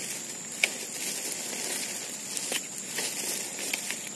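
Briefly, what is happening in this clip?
Knife blade scraping the scales off a small fish in short scraping strokes, with a few sharp clicks of the blade.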